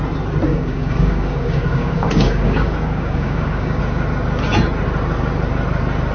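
An engine running steadily with a low hum, with a few sharp knocks and clanks of wood and metal, about every two seconds and three close together near the end.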